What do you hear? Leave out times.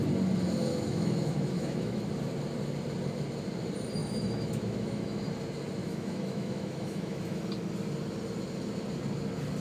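Engine and road noise of a moving vehicle heard from inside its cab.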